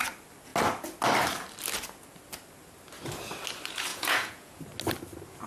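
Unboxing handling: a bubble-wrap bag and plastic packaging rustling and crinkling while a cardboard box is handled, with a few sharp knocks as items are set down on a table. The sounds come in short, irregular bursts; the loudest are about half a second in.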